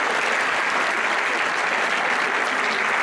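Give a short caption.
Audience applauding steadily.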